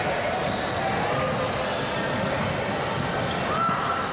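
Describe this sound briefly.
A basketball bouncing on a hardwood gym floor during play, with players' voices and calls echoing in a large hall.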